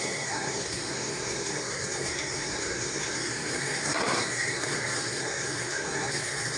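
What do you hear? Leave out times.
Pizza cooking in a frying pan on the stove: a steady hum with a faint sizzle, broken by a few short clicks and taps as pieces of chicken are placed on the topping.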